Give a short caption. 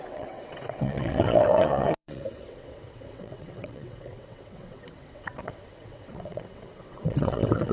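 Scuba diver breathing through a regulator underwater.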